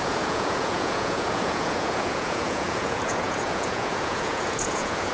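Small mountain stream rushing over rocky cascades: a steady, even hiss of falling water. A few faint crackles come through midway and near the end.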